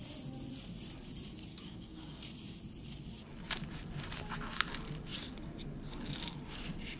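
Small knife slitting fresh red chillies and scraping out the seeds: faint crisp cutting and scraping, with a run of sharper clicks from about three and a half seconds in.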